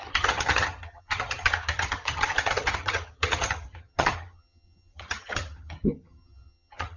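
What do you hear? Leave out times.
Typing on a computer keyboard.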